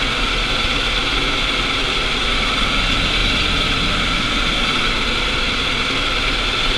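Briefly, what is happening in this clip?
Tractor engine running steadily under way, heard from inside the cab, with a constant mechanical rattle.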